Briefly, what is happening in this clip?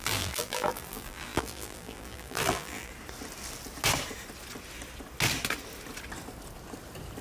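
A hatchet chopping thin branches on a wooden log chopping block.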